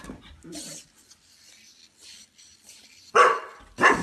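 A poodle barks twice in play, two short sharp barks about half a second apart near the end.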